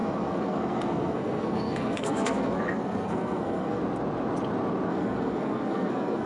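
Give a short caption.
Steady hum of a research trawler's engines and deck machinery, several held tones under indistinct voices.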